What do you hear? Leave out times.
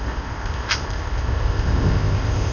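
Scattered sharp plastic clicks and knocks of a laptop being handled and reassembled, starting with a RAM module pressed into its slot.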